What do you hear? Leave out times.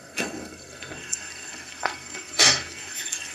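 A spoon stirring noodles and vegetables in a cooking pan, clinking against the pan now and then.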